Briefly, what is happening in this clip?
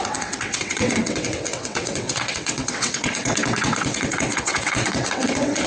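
A foil spice packet crinkling as it is shaken and tapped, with masala powder sprinkled over flour-coated chicken pieces on a plate.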